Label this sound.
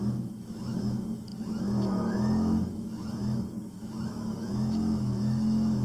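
robotic fish motor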